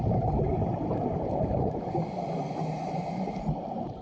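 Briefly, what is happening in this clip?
Scuba diver breathing through a regulator underwater.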